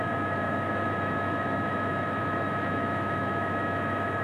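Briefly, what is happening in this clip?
Cabin noise of an Aérospatiale AS350B Squirrel helicopter in flight, with its Turbomeca Arriel turboshaft running: a steady whine of several held tones over a broad rush of engine and rotor noise.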